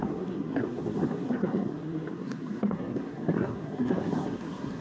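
Distant fireworks going off as scattered sharp pops, the sharpest nearly three seconds in, over a steady low background rumble.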